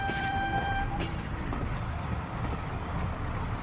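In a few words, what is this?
steam locomotive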